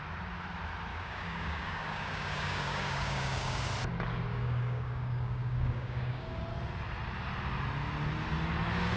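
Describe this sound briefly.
Cars on a race circuit: engine and tyre noise that grows steadily louder as traffic approaches.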